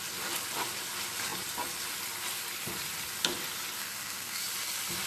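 Minced beef and onion sizzling in olive oil in a frying pan, stirred with a wooden spatula: a steady sizzle with light scrapes and a sharp click about three and a half seconds in.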